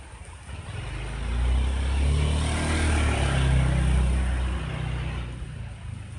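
A motor vehicle passing by on a wet road: its engine hum and tyre hiss swell over about two seconds, hold, then fade away, over a faint steady hiss of light rain.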